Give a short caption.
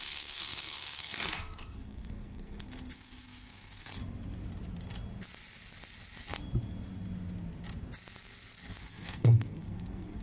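A cordless power tool spins flywheel bolts into the crankshaft of a Subaru EJ22 engine in four loud bursts.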